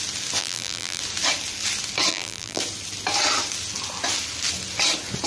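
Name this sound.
spatula stirring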